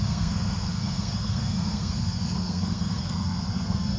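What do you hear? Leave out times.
Steady high-pitched insect chorus of crickets or cicadas, over a continuous low rumble.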